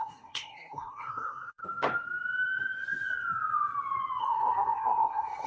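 Emergency-vehicle siren wailing, one slow tone that dips, rises for about two seconds, then falls slowly. Two sharp clicks come early on.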